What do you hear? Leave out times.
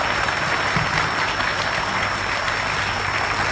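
Studio audience applauding: many hands clapping together in a dense, steady patter.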